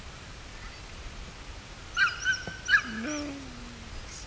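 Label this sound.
dog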